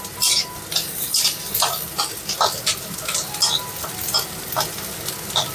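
Flat metal spatula scraping and clinking against a metal kadai as chopped onion and capsicum are stir-fried, in irregular strokes a couple of times a second over a low, steady sizzle of frying.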